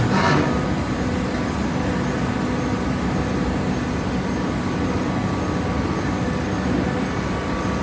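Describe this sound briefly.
TCM horizontal hydraulic baler running: a steady hum of its hydraulic power unit, with a few sharp knocks and clicks scattered through.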